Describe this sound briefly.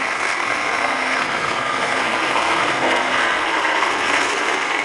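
Electric model train running on the layout's metal track.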